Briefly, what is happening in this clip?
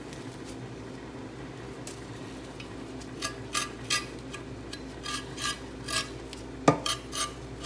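Kitchen knife blade scraping goat skin to strip off the hair still left on it, a run of short, quick strokes in bursts.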